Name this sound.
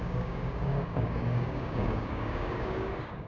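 vehicle engine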